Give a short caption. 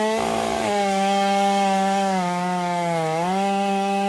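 Chainsaw at full throttle, bucking a shagbark hickory trunk, its engine pitch sagging and wavering under load through two long cuts.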